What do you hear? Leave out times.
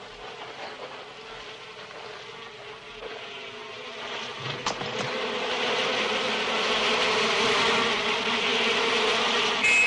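A swarm of disturbed honeybees buzzing as a honey badger breaks into their hive.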